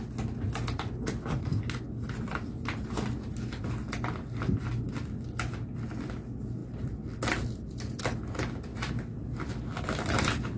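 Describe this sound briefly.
Clear plastic binder sleeves crinkling and rustling in scattered bursts as banknotes are slid into the pockets and the pages are handled, with small clicks among them.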